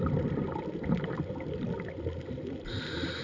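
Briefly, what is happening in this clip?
Underwater sound heard through a camera housing.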